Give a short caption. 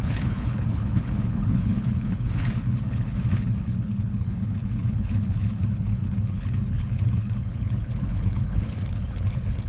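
Cessna 206's six-cylinder piston engine and propeller running through a landing, steady and loud.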